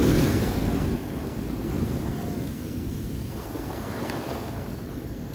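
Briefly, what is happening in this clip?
Ocean surf on a beach.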